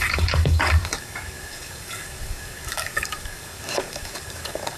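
Cooking sounds from a pot: utensils clinking and tapping against it, with liquid sloshing and dripping. A low rumble underneath stops about a second in, after which only a few scattered taps remain.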